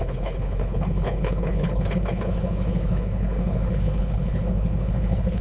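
Lifted Toyota pickup's engine running steadily at low revs with an even, fast pulsing as the truck crawls over dirt. There are short clicks and crunches in the first two seconds or so.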